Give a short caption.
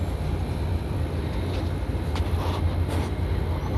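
Low, steady wind rumble.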